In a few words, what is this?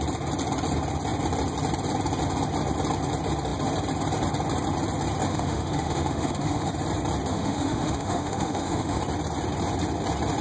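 race car engine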